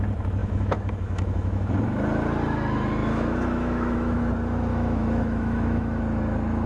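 Can-Am Outlander 1000 XT-P ATV's V-twin engine running under way. It picks up revs about one and a half seconds in, then holds a steady, higher pitch.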